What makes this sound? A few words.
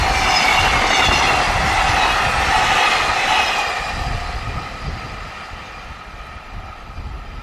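freight train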